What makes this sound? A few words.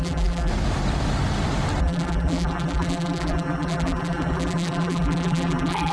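dump truck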